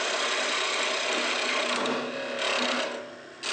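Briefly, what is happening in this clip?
Skew chisel cutting into wood spinning on a lathe, shaping a wooden egg into a lopsided bead.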